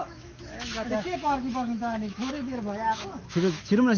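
Speech only: men talking close by.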